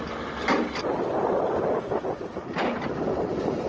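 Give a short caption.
1983 Priestman Bogmaster hydraulic excavator's diesel engine running steadily while the machine digs in wet peat, with sharp knocks and clanks from the bucket and boom.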